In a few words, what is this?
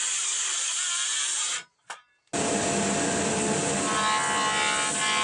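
power saw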